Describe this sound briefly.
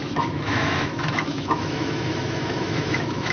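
Quris bowl-fed automatic button-sewing machine stitching buttons onto a garment: rapid machine stitching with clicks, broken by a few brief lulls, over a steady hum.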